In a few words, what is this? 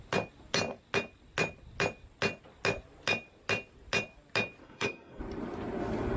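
hammer and anvil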